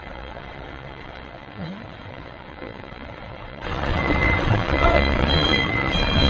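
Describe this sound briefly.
Low rumble of a heavy truck at idle.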